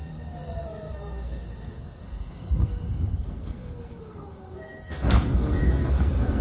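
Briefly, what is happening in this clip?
Train running sound inside a Tokyo Metro 7000 series car: the Hitachi IGBT-VVVF inverter's whine comes in a series of short falling tones as the train brakes into the station.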